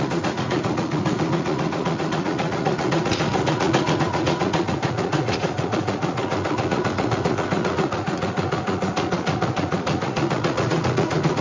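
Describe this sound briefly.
CNY E900 computerised embroidery machine stitching, its needle going up and down in a fast, steady clatter, with a motor hum that shifts in pitch now and then as the hoop moves.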